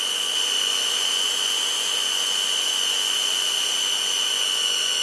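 Countertop blender motor switched on and running at a steady high speed with a high-pitched whine, grinding raw pork, garlic and fried shallots into a meatball paste.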